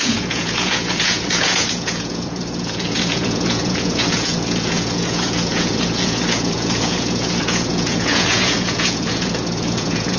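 Hands moving wires and connections inside an opened automatic voltage regulator: scattered clicks and rustles of handling over a steady low hum.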